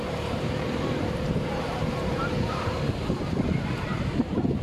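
Motorboat running on open water, its engine hum fading out about three seconds in, with wind buffeting the microphone and water rushing past the hull.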